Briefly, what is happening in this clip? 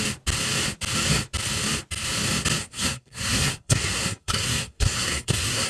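Juki industrial lockstitch sewing machine stitching in many short runs, starting and stopping abruptly, with fabric rubbing as it is fed under the presser foot.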